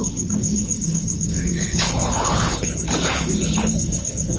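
A cricket chirping: a fast, even train of short high-pitched pulses at one steady pitch, over a low steady hum. There is a brief rustle about two seconds in, and a shorter one a little after three seconds.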